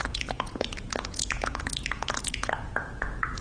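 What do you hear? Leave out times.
Close-miked ASMR mouth sounds.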